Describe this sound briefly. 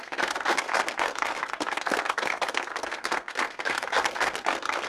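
Applause.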